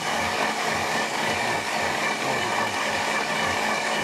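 Car engine being cranked over by its starter motor during a compression test: a steady mechanical whir with a faint low pulse a few times a second. The compression gauge on this cylinder reads zero, taken as the sign of a blown engine.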